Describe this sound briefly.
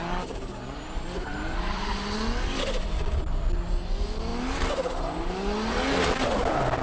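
Toyota Verossa drift car's 2JZ straight-six, tuned to about 500 horsepower, revving up again and again.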